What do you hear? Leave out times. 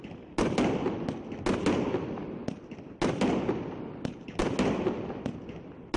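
A 49-shot, 1.2-inch consumer fireworks battery firing shot after shot, each a sharp bang that fades away.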